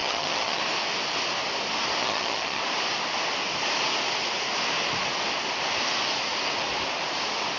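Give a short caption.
Steady rush of a waterfall, an even hiss of falling water that does not let up.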